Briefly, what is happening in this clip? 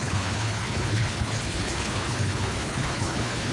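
Fast-flowing floodwater rushing down a street, a loud steady rush of water.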